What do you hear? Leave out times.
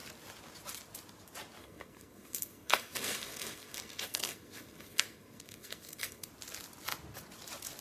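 White packing wrap crinkling and rustling as it is handled and pulled off a new bag, in irregular spurts with a few sharper crackles.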